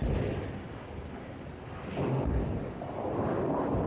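Bowling alley: a heavy thud, then another about two seconds later, and a bowling ball rolling down the wooden lane with a rumble that builds toward the end.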